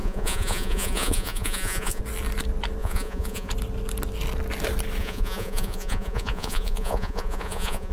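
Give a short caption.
Close-miked chewing and wet mouth sounds of a person eating a soft cream-filled pastry, many small irregular clicks over a faint steady hum.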